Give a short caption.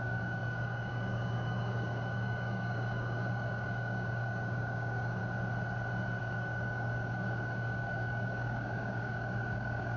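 Tupolev Tu-134B-3 airliner's rear-mounted Soloviev D-30 turbofans running at low power while taxiing, heard inside the cabin. It is a steady, unbroken whine with a constant high tone over a low hum.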